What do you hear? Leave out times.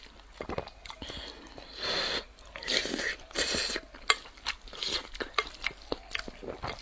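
Close-up eating sounds: chewing mouthfuls of a soft noodle and rice dish, with many short, sharp clicks of a wooden spoon against a glass bowl.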